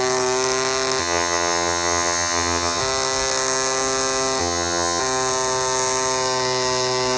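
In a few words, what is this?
model airplane engine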